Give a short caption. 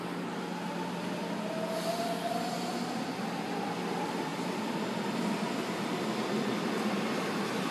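São Paulo Metro train pulling out of the station.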